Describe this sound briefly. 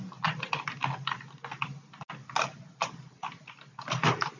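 Typing on a computer keyboard: a quick, irregular run of faint keystroke clicks.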